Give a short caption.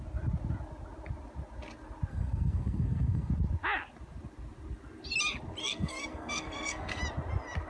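Wind buffeting the microphone throughout.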